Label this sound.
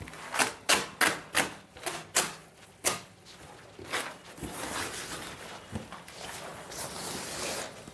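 plastic sack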